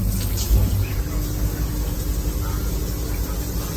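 Shower head spraying water into a shower cubicle, a steady hiss of water.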